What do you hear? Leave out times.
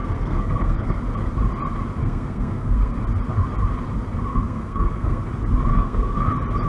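Motorcycle riding at a steady road speed: the engine runs under a low rumble of wind on the microphone, with a thin steady whine above it.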